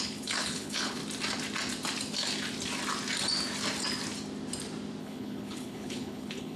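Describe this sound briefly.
Hands squishing and mashing avocado in a glass bowl.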